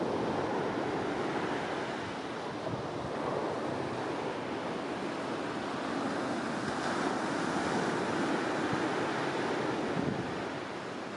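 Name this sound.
wind and surf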